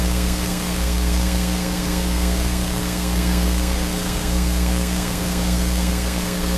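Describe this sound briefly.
Steady electrical hum with hiss.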